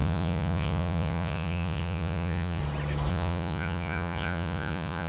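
A steady low hum with several overtones, with short bird chirps over it and a quick run of about six chirps around three and a half seconds in.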